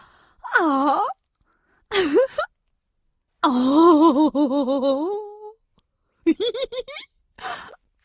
AS069238 awe
voice of user AS069238
amazement, astonishment, awe, voice, woman, wonderment, wordless